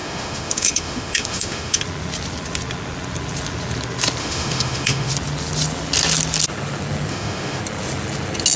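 Light metallic clicks and clinks from small steel bolts, a small wrench and the smoke stack's base flange being handled and fitted on a model steam locomotive. A handful of sharp single ticks, the loudest about four and a half seconds in, and a brief rattling cluster about a second and a half later.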